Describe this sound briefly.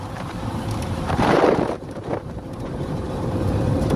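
Road and wind noise inside a moving car on a highway, swelling loudly a few times.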